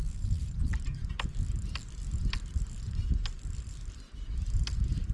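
Fly reel's click-pawl ratchet sounding in scattered single clicks, about six in a few seconds, as a hooked trout is played on the line. Under the clicks is a steady low rumble of wind on the microphone.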